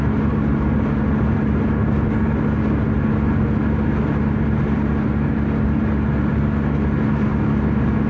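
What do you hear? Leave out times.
Steady road and engine noise heard inside a moving car's cabin, an even drone with a constant low hum.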